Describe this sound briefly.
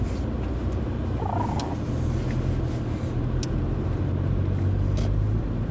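Road noise heard inside a moving car's cabin: a steady low drone of engine and tyres, with a few faint clicks scattered through it.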